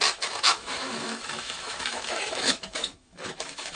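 Inflated latex twisting balloons (360s) rubbing and scraping against each other and the hands as they are handled and twisted, with a couple of sharp scrapes about a quarter and three-quarters of a second in and another near the end.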